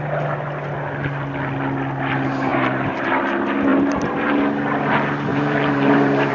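Propeller-driven Second World War fighter with a Rolls-Royce V12 piston engine flying a display pass overhead, its engine giving a steady drone. The engine note shifts, with higher tones coming in about a second in and the lower tone dropping away near the end.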